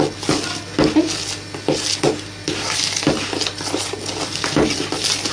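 Dry seed-and-grain flour, salt and baking soda being mixed by hand in a bowl: irregular light knocks and scuffs against the bowl, about two a second, with a soft rustle of the flour.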